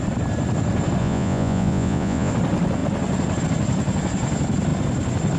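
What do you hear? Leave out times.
Twin-turbine, tandem-rotor Chinook helicopter running continuously, with a dense rotor chop and a steady high whine above it.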